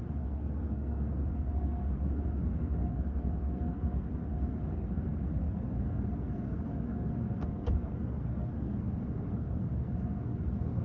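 Steady low rumble of a car's engine running at low speed, heard from inside the cabin, with a faint steady hum and a single click about seven and a half seconds in.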